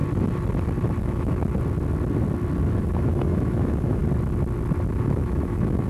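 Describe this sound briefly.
Outboard motor on a bass boat speeding up.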